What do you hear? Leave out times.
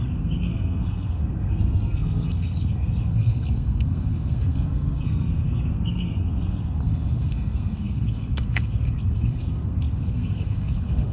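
Outdoor ambience: steady low wind noise on the microphone, with small birds chirping in short, quick notes throughout.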